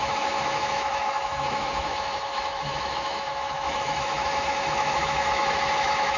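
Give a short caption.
A 1998 Broksonic TV/VCR combo rewinding a VHS tape.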